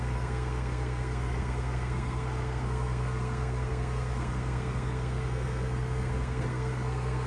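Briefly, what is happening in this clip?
Heavy diesel engine running steadily at a constant speed, with a low hum and a faint steady whine above it.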